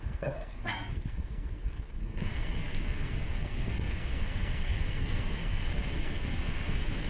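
Wind rumbling on the microphone of a camera riding on a moving bicycle. About half a second and a second in there are two short rising calls, which sound like a dog barking, and from about two and a half seconds a steady higher hiss joins the rumble.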